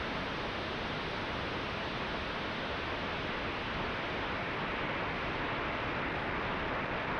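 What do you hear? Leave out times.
Steady rushing wind noise over the onboard camera's microphone of a fast-flying RC plane, with a faint steady tone underneath.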